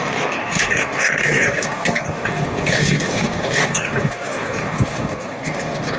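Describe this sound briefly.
Tractor-mounted chain slasher (Griffith Jungle Buster) cutting through gorse: irregular cracking, snapping and clattering as its chain rotor smashes the woody stems, over a steady machine noise.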